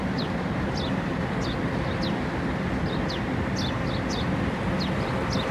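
Birds chirping in short, falling chirps about twice a second over a steady low rumble of street traffic.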